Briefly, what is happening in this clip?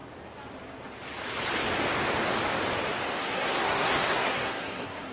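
Ocean surf washing against the shore in long swells.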